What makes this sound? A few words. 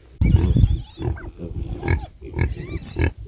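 pig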